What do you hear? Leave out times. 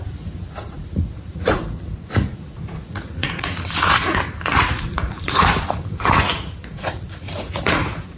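Slime being mixed and worked by hand.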